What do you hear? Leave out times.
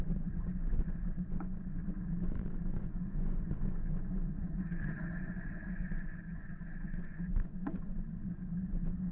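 Ride noise of a moving e-bike picked up by a camera mounted on the bike: a steady low drone over road rumble and wind on the microphone, with a couple of sharp knocks from bumps.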